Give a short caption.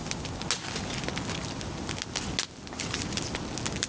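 Freshly caught campfire of stacked sticks crackling, with sharp, irregular pops and snaps.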